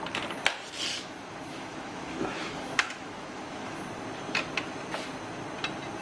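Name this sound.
cable handling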